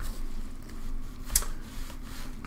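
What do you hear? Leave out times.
Trading cards being thumbed through one by one, a soft sliding and flicking of card on card with a few sharp clicks as cards snap past.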